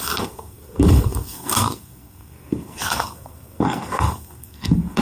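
A spoon stirring thick chocolate cake batter in a plastic bowl as flour is folded in: a wet scraping squelch with each stroke, about five strokes roughly a second apart.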